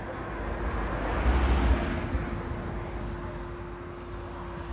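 A vehicle passing on the road, building to its loudest about one and a half seconds in and then fading away. A steady low hum runs underneath and stops near the end.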